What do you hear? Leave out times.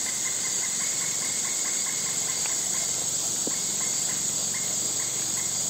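Woodland insect chorus.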